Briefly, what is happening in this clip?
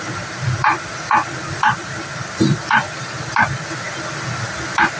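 Kitchen knife cutting through tomato and tapping down on a wooden chopping board: about seven sharp, irregularly spaced chops, with a short pause before the last one.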